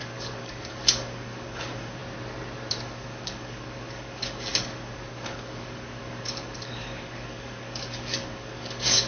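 Small metal T-slot nuts clicking and scraping as they are picked up and slid into the slot of an aluminum extrusion. A few sharp clicks come spread out, then a quick cluster of louder clicks near the end.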